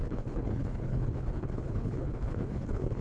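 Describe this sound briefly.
Harley-Davidson Low Rider S's 114 cubic-inch V-twin engine running steadily at cruising speed, heard from the rider's seat with wind rushing over the microphone.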